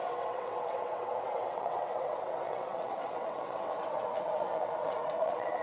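MTH O-gauge PCC streetcar model running along three-rail track with a steady whirring hum. A thin, high, steady tone joins near the end.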